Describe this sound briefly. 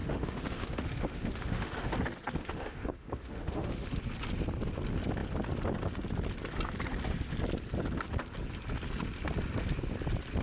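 Mountain bike riding fast down a dry dirt singletrack: steady wind rushing over the camera microphone, mixed with the tyres rolling on dirt and frequent rattles and knocks from the bike over bumps.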